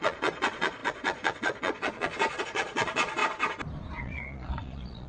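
Hand sanding tool rubbing the edges of drilled holes in a multiplex plywood board in quick back-and-forth strokes, about five a second, to round off the sharp edges. The strokes stop about four seconds in.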